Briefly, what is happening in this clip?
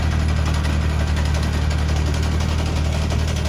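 Farm tractor with a mounted JCT BS400 boom sprayer, its engine running steadily under working load as it drives and sprays: a constant low drone.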